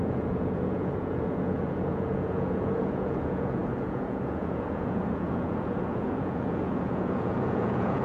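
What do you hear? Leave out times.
Steady road and engine noise of a car heard from inside its cabin while driving.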